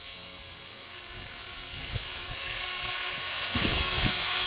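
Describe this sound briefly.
Radio-controlled model helicopter flying at a distance: a steady drone of its motor and rotor blades.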